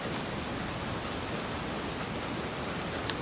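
Parker fountain pen nib scratching faintly across notebook paper as block letters are written, with a light tick near the end.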